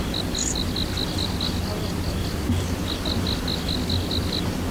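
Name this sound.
cricket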